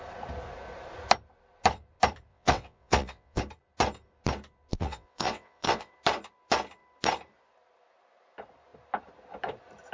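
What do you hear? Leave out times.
Hammer striking the steel head of a vintage Brades Criterion axe held in a vise.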